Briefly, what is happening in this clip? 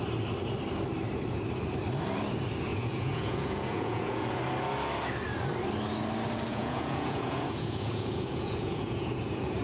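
Race car engines running in the staging lanes at a drag strip, a steady low drone.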